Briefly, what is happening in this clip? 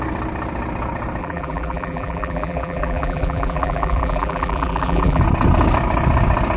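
Volvo FM 11.370's 11-litre six-cylinder diesel engine idling steadily.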